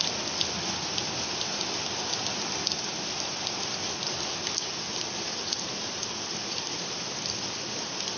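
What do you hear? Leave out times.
Heavy rain falling steadily, with scattered sharper ticks of drops landing close by; no thunder is heard.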